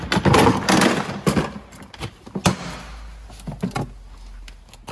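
Milwaukee Packout plastic toolbox being handled and opened: a quick run of loud plastic clacks and knocks, then a single sharp snap, then lighter clicks and rustling as things in the tray are moved.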